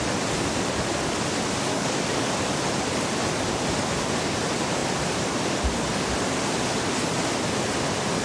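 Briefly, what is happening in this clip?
Water pouring through a river dam's spillway into churning whitewater: a steady, loud rushing that does not change.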